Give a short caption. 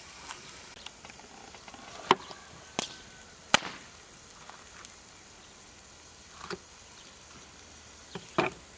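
A wood campfire crackling with scattered sharp snaps under a lidded pan of sizzling lamb, over a steady hiss. Later come the softer clicks and cuts of a green bell pepper being cored by hand and sliced with a knife.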